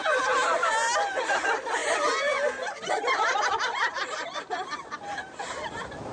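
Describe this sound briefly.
Several women laughing and giggling together, many voices overlapping.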